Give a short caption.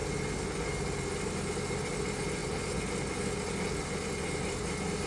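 2018 Sea-Doo RXP-X 300's supercharged Rotax 1630 ACE three-cylinder engine, started out of the water and run briefly after an oil change to circulate oil into the oil filter.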